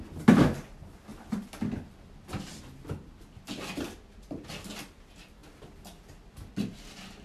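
Kittens leaping at a wall and landing on a tiled floor: irregular thumps and knocks with brief scrabbling of paws, the loudest about half a second in.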